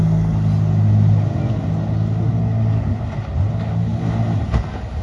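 Jet ski engine running at speed, a steady drone that wavers in pitch and eases off after about a second and a half.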